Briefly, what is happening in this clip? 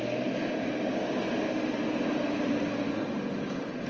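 Nissan Patrol ute's engine working hard under load as it pushes through deep mud.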